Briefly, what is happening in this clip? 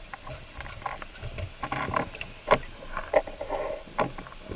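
Underwater sounds from a diver swimming with a speargun between rocks: scattered clicks and muffled knocks over a low watery rumble.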